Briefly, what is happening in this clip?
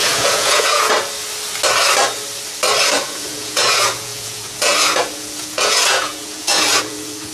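Keema sizzling in oil on a hot metal tawa.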